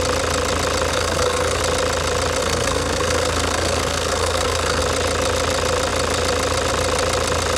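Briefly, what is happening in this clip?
Toyota Hilux D-4D turbodiesel engine idling with a loud knocking from a stuck, faulty fuel injector.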